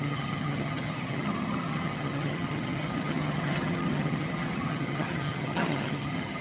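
Silicone spatula stirring thin blended lentil daal in a metal pan, over a steady low hum; a sharp tap on the pan about five and a half seconds in.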